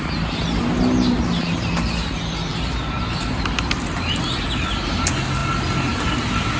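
Outdoor background noise: a low steady rumble, with a faint thin steady tone joining about two and a half seconds in.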